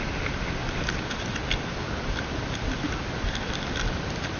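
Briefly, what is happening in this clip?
Crinkling and crackling of a small plastic wrapper being picked at and torn open by hand to get at foam earplugs, in scattered small crackles.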